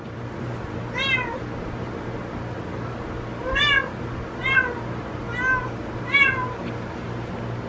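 Domestic cat meowing repeatedly, calling for a missing kitten: one short meow, then after a pause four more about a second apart, each falling in pitch at the end.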